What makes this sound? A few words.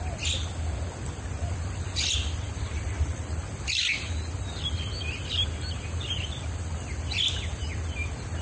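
bird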